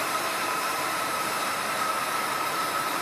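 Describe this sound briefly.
Hydraulic double-chuck spindle veneer lathe running: a steady mechanical noise with a constant high whine.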